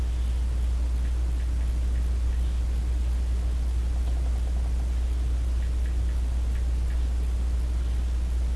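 Steady hiss with a low hum underneath, and a few faint taps of an Apple Pencil on the iPad's glass screen a little past the middle, as it types on the on-screen keyboard.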